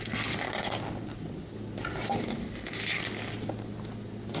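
Pages of a thin paper booklet turned by hand: a few faint, soft paper rustles and swishes.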